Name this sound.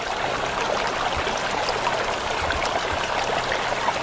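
stream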